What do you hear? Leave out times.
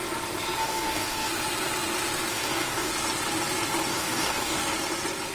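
Steady hum while pork cubes and onion cook under a glass lid in a pan on a lit gas burner.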